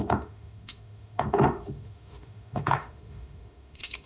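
Metal fidget-spinner parts being handled while buttons are fitted onto a tungsten spinner: three short knocks about a second and a half apart, the middle one loudest, with lighter clicks between.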